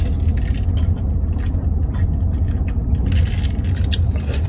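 Steady low rumble of a pickup truck idling, heard from inside the cab, with faint small clicks and sips as a man drinks from a plastic shaker bottle. A brief louder sound comes near the end.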